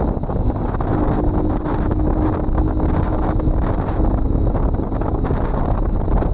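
Wind buffeting the microphone of a motorcycle riding at highway speed, with its engine running underneath the rush of air. A faint steady hum sits under the noise for the first few seconds, then fades.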